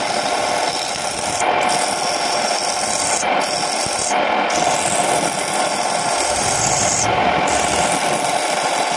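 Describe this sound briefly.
Turning chisel cutting a spinning wooden mug body on a homemade wood lathe: a steady scraping hiss of the tool shaving the wood over the hum of the running machine.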